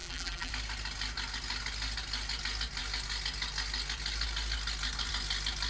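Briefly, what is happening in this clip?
Small-block Chevy V8 with headers, idling steadily.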